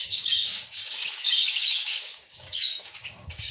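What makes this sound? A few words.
budgie chicks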